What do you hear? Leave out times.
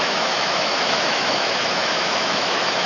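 Stream water running over rocks: a steady, even rush.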